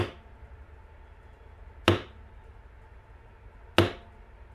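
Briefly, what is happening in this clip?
Mallet striking a small leather beveler to bevel the tooled outline of a leather piece.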